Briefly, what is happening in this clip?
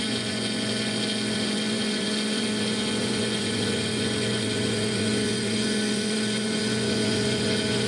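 CNC mill's end mill cutting a Stone Hopea burl wood ring blank: a steady machine whine made of many held tones over a hiss.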